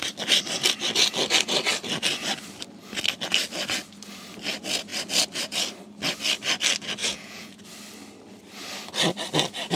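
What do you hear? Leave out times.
A farrier's hoof rasp scraped in quick repeated strokes across the bottom of a thoroughbred's front hoof, levelling the foot before shoeing.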